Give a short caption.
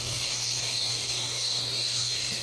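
Brazing torch flame hissing steadily as it heats a copper refrigerant-line joint, with a high steady tone in the hiss and a low steady hum underneath.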